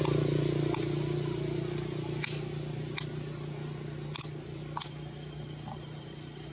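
Dry leaves crackling in about half a dozen sharp, short clicks as a baby macaque picks through the leaf litter, over a steady low hum that slowly fades.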